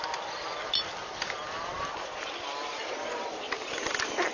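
Metal hand tool clinking against a scooter's rear shock mounting bolt while the stock shock is being unbolted: one sharp clink about a second in and a cluster of lighter clicks near the end.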